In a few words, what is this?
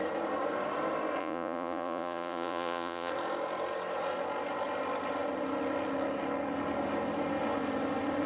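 car engine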